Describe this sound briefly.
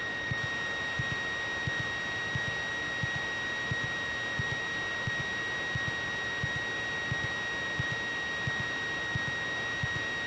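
Steady high electrical whine on the cockpit intercom and radio audio feed, over a faint hiss.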